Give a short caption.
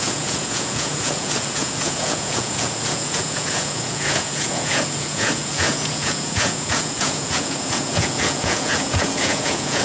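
Kong rubber grooming brush stroked over a short-haired dog's coat.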